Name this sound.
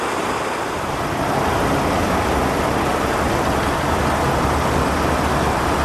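level crossing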